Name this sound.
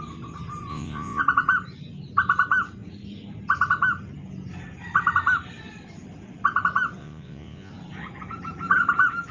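dove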